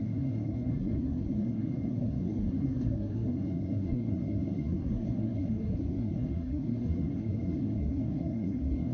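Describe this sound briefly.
Boeing 767-300ER's turbofan engines running at climb power, heard from inside the cabin: a steady, unbroken low drone with a thin steady whine above it.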